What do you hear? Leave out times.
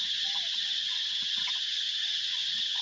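Steady high-pitched drone of insects in chorus, with faint short chirps now and then.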